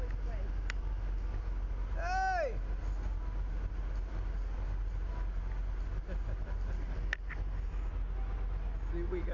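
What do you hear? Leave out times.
A steady low rumble runs throughout, with faint voices in the background.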